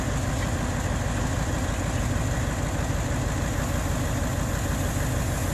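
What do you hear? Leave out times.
A boom truck's diesel engine runs steadily, powering the truck-mounted crane as its hydraulic boom is worked.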